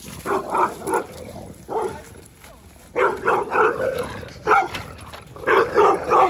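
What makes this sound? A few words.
dog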